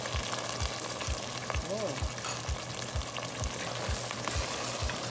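Pork belly in coconut milk sizzling and bubbling in a pot, with a fine steady crackle as the coconut milk reduces and the oil renders out, while a spoon stirs through it.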